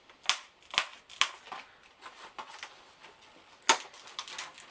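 Plastic packaging snapping and crackling as small star ornaments are pried out of their tray: three sharp clicks about half a second apart, a louder snap near four seconds, and lighter plastic crackles between.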